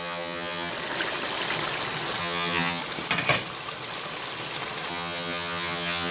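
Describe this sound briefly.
Chicken and bora beans simmering in sauce in a non-stick skillet, bubbling and sizzling steadily as the sauce cooks down.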